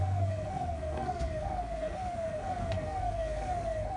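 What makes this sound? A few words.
siren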